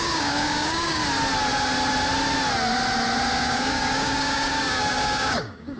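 GEPRC FPV quadcopter's motors and propellers whining loudly, the pitch wavering a little with throttle. The whine cuts out abruptly about five seconds in.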